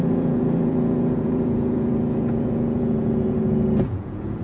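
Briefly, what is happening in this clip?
Heavy-truck diesel engine of an International 9300 running under load, holding a steady pitch in long stretches.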